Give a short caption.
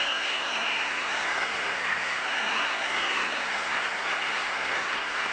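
Concert hall audience applauding steadily after a wind band's performance.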